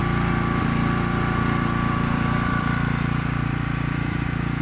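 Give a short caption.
Small petrol engine of an airless road-marking machine running steadily at a constant speed.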